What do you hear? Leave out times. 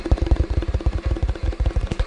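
Fingertips tapping rapidly on a white plastic tub held close to the microphone: a dense, continuous run of soft taps that starts suddenly, over a steady sound of rain.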